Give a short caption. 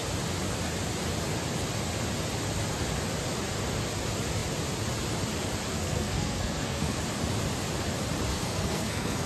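Waterfall pouring into a pool: a steady, even rush of falling water.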